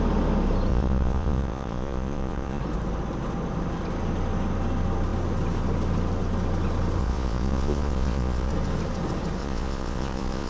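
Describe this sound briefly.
Mazda BT-50 4WD driving on dirt road: steady engine rumble and tyre and road noise.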